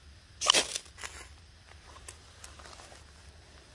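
Paper birch bark being handled and worked with a knife: one short scraping rustle about a second in, then a few faint ticks and crinkles of the dry bark.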